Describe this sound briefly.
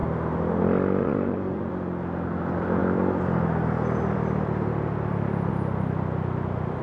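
Motorcycle engine running while riding in traffic, its pitch rising and falling with the throttle several times, over a steady rush of wind and road noise.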